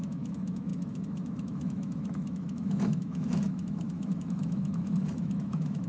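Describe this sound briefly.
A car driving along, its engine and road noise heard from inside the cabin as a steady low hum.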